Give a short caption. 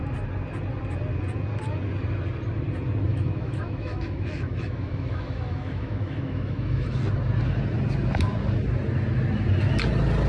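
Electric hair clippers buzzing steadily as they cut short hair over a comb, with a couple of sharp clicks late on.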